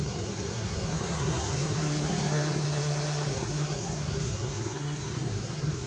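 Low engine hum of an unseen motor vehicle, growing louder about one and a half seconds in and easing off after the middle.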